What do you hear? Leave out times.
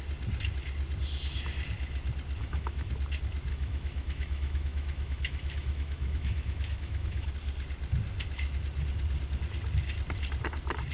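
Wind buffeting the camera microphone on a small sailboat under sail, heard as a steady low rumble with light ticks and patters scattered through it.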